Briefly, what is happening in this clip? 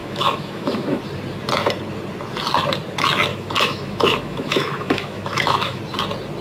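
A spoon stirring thick chocolate cake batter in a glass bowl, with irregular soft scrapes and clicks as it works the paste and knocks the bowl.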